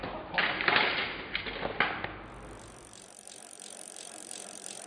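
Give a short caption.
A trials bike hopping on brick and stone, with sharp knocks of the tyres landing.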